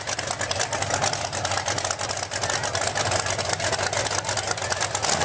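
Mud-covered pickup truck's engine running steadily in a mud bog pit, a low hum under a constant crackling hiss.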